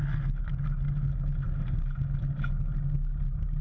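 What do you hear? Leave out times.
Mountain bike rolling fast over a dirt singletrack, heard close up: a steady low rumble from the tyres on the trail, with frequent small clicks and rattles as the bike goes over bumps.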